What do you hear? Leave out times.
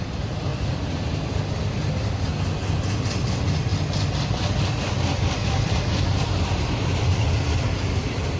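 Double-stack intermodal freight train's well cars rolling past at close range: a steady low rumble of steel wheels on rail.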